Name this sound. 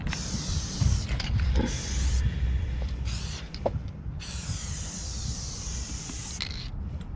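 spray paint can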